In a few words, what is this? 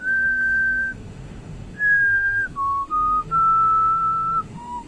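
whistling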